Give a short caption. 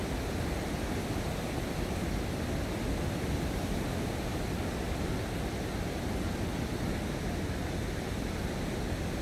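Steady, deep roar of floodwater pouring through a dam's open sluice gates and churning in the turbulent river below, a flood-season release to lower the reservoir level.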